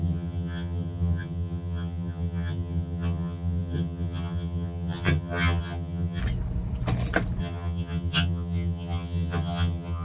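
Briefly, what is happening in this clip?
Close-miked chewing and biting of a homemade cheeseburger: irregular wet mouth clicks and smacks.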